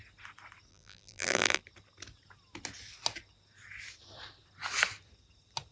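Paper pages of a picture book handled and turned close to the microphone: scattered soft rustles and crinkles, with a louder rustle about one and a half seconds in and a page turned about four and a half seconds in.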